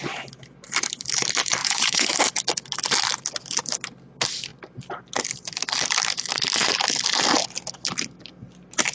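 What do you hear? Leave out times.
Topps Bowman Chrome foil card pack wrappers being torn open and crinkled, one pack after another, in about six bursts of crackling.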